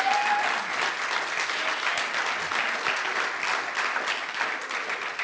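Congregation applauding steadily in response to the sermon.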